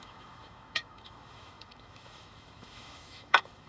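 Eating utensils clinking against stainless steel camp plates: a light click about a second in and a louder clink with a short ring about three and a half seconds in.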